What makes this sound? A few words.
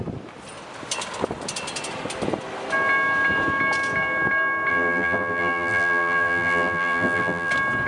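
crossing bell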